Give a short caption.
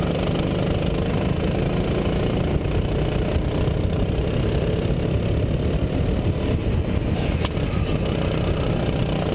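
Go-kart engine running hard on track, heard close up from onboard, its pitch rising and falling with the throttle through the corners.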